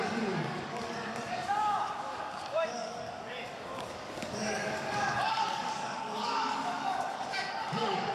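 Live basketball play in a large echoing hall: the ball bouncing on the court amid players' shouts and voices. A short steady high tone sounds near the end.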